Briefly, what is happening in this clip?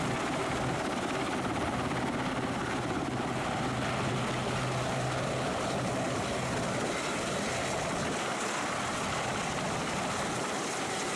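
Westland Sea King helicopter in a low hover as it descends, with its main rotor and twin Rolls-Royce Gnome turboshaft engines running loud and steady. A thin steady high whine runs over the rotor noise.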